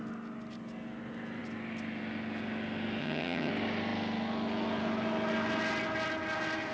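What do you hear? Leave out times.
A crop-spraying biplane's propeller engine flying low overhead.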